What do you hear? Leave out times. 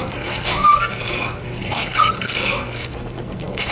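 Taper reamer in a hand brace cutting a tapered hole in wood.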